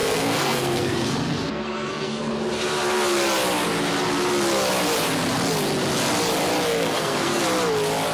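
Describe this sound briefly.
Winged 410 sprint cars' methanol-burning V8 engines racing past on a dirt oval, several cars' engines rising and falling in pitch in overlapping passes as they go through the turn.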